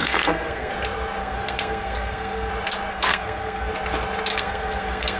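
Scattered light clicks and taps of small hard parts and tools being handled on a workbench, the loudest about three seconds in, over a steady low hum.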